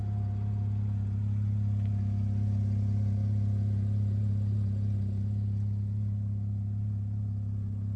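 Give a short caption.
Porsche Cayman R's 3.4-litre flat-six engine idling steadily, a deep, even hum with no revs.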